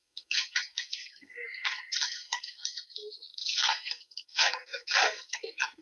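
Trading-card pack wrapper crinkling and tearing open, with cards handled: an irregular run of crackles and rustles, with a dull bump at the start and another near the end.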